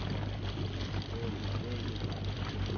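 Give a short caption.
Boat motor running steadily at trolling speed, a constant low hum, with faint voices now and then.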